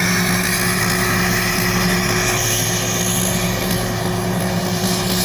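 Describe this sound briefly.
Rice combine harvester running steadily, a continuous engine drone.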